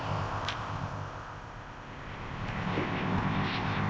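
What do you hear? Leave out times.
Outdoor background noise.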